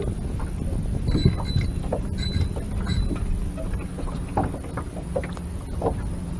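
Low, steady rumble of wind and water around a small boat on open water, with scattered small clicks of fishing tackle being handled.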